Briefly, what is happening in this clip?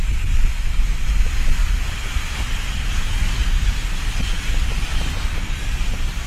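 Wind buffeting the microphone as it moves at skating speed, with a steady rolling hiss from inline skate wheels on the concrete track.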